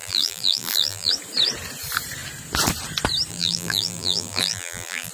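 A bird calling in two runs of short, high chirps, each dipping then rising in pitch, about a third of a second apart. A sharp click about three seconds in is the loudest sound.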